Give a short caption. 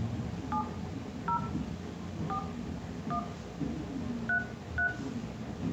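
Smartphone dialer keypad touch tones (DTMF) as seven digits are tapped in: short two-tone beeps at an uneven pace, the last two identical.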